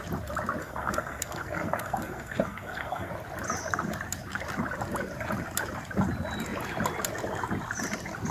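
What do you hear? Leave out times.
Steady soft wash of water against the hull of a Hobie Pro Angler 14 pedal kayak under way.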